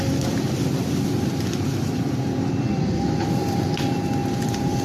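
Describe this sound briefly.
Tracked excavator's diesel engine running steadily under load with a hydraulic whine.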